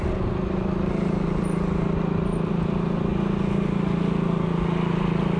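A motor vehicle's engine running steadily close by: a steady low hum over a rough rumble.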